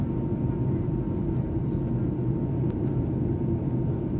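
Steady cabin noise inside a jet airliner in flight: a constant low rumble of the engines and rushing air, with a faint steady whine above it.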